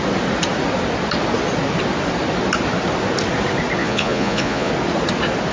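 Scattered sharp clicks, irregularly spaced, over a steady hiss: small green fruits being picked off their stems by hand.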